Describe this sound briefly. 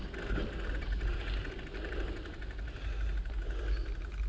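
Mountain bike ridden on a dirt singletrack, heard from a camera on the bike: wind buffeting the microphone over the rumble of the tyres on the dirt.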